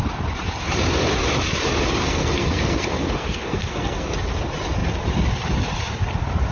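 Wind buffeting the microphone, with the sea washing over a rocky shore; the surf hiss swells about a second in and eases near the end.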